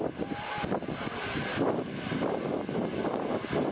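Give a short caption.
Strong wind buffeting the microphone in gusts, over the jet engines of an airliner approaching to land.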